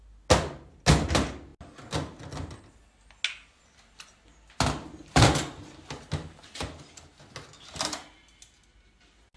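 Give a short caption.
Steel clutch drums and planetary gear sets of a BMW 6HP19 automatic transmission being pulled apart and set down on a stainless steel bench: a string of separate metal clunks and knocks.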